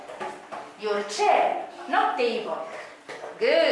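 Speech only: high-pitched voices talking in short phrases.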